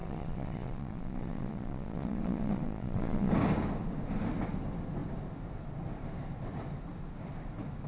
Yangpu District, Shanghai - Line 8 (Shanghai Metro)
from Huangxing Park Station to Middle Yanji Road Station, Binaural recording, Zoom H6+ Soundman OKM II
Shanghai, China, 26 November 2013, 14:51